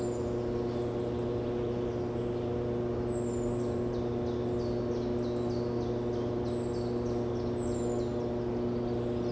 ERM fieldwork -mine air intake facility from 100 meters
ventilation air intake sound from an oil shale mine 70+ meters below